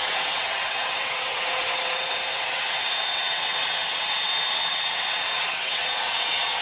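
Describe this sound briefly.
Revlon One-Step Volumizer hot-air brush running on its high setting.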